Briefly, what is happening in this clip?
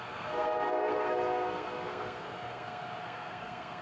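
Approaching electric commuter train sounding its multi-note air horn in separate blasts.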